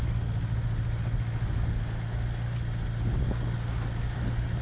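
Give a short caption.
Outboard motor on an inflatable boat running steadily under way, a constant low drone.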